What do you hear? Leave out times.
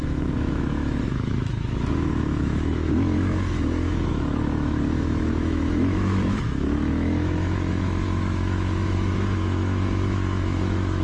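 KTM enduro dirt bike engine heard from on the bike while riding a trail, its pitch rising and falling again and again as the throttle is opened and closed.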